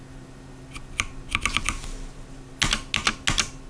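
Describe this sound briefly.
Massdrop CTRL mechanical keyboard with Kailh Halo Clear tactile switches and double-shot PBT keycaps being typed on: several fast runs of key clacks, with slower single key presses and short pauses between.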